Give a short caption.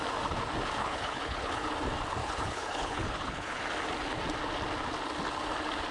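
Steady rolling noise of a mountain bike on a gravel road: knobby tyres crunching over loose gravel, with wind rumbling on the camera microphone.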